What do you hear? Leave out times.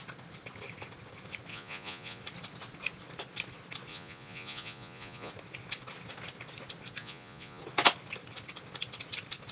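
Close-up eating sounds: chewing and handling food.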